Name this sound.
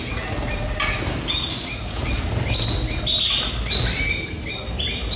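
canary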